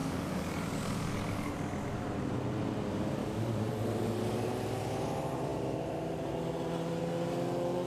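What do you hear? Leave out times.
Sport motorcycle engines and exhausts as the bikes pass one after another through tight bends, revving up and down as the riders roll off and accelerate, with abrupt changes in the engine note as one pass gives way to the next.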